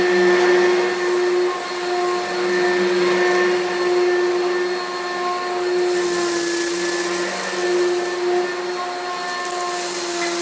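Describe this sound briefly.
Oreck XL Pro Plus upright vacuum running on carpet with a steady motor whine while being pushed over scattered debris in a mess test, with several spells of louder high hiss.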